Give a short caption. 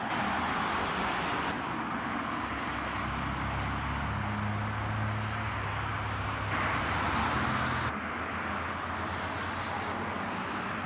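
A series of cars driving past one after another, with engine hum and tyre noise on the road. The sound changes abruptly several times as one pass gives way to the next.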